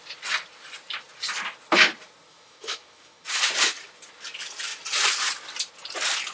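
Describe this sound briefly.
Objects being handled: irregular rustling and scraping with a couple of sharp knocks, as a bottle of painting medium is searched out and picked up.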